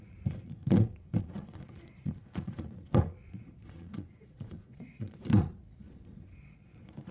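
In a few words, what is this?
Rubik's cube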